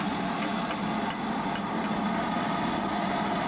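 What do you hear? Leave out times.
LMS Black Five steam locomotive 44767 standing at the platform with a loud, steady hiss of escaping steam.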